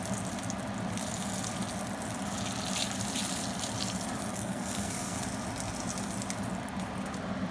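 A5 Wagyu steak sizzling and crackling in rendered beef fat in a hot cast-iron skillet as it is seared and turned. The high sizzle fades near the end as the steak is lifted out of the pan.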